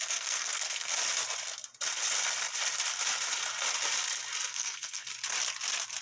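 Clear plastic packaging crinkling and rustling as it is handled and pulled off a grill set's fabric bag, with a brief pause about two seconds in.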